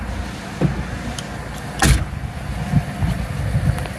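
A single heavy thud about halfway through, the rear liftgate of a 2020 Subaru Crosstrek being shut, with some quieter knocks and handling noise around it.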